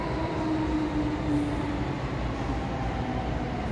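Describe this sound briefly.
MTR M-Train electric multiple unit heard from inside the car, running through a tunnel with steady wheel and track noise.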